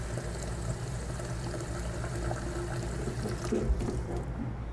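Kitchen tap running into a bowl, filling it with water. There is a short knock about three and a half seconds in, and the water stops soon after.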